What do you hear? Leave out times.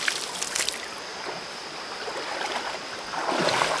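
Shallow rocky mountain stream flowing steadily.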